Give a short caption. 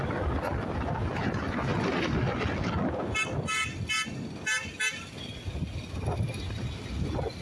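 Street traffic noise heard from a moving vehicle, with wind on the microphone.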